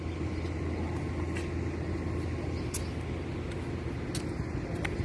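Steady low rumble of distant engines, with a faint steady hum and a few faint clicks.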